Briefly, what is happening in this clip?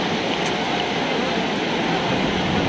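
Ocean surf breaking and washing up a beach, a steady rushing noise with a few faint clicks.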